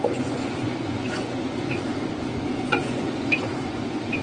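Wooden spatula stirring pork ribs and vegetables through sticky sweet and sour sauce in a wok, the sauce being cooked until it thickens, with a few light knocks and clicks of the spatula against the pan over a steady background hum.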